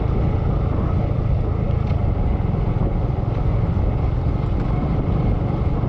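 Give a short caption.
Motorcycle engine running steadily at low road speed on a dirt track, mixed with heavy wind rumble on the microphone.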